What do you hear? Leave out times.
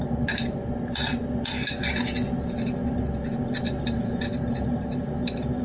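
A metal spoon clinking and scraping against a ceramic bowl while wet cat food is scooped, in three short bursts of several clicks each, over a steady low hum.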